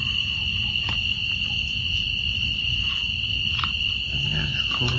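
Crickets trilling steadily in the night forest, over a low rumble, with a few faint clicks from a gas stove being handled.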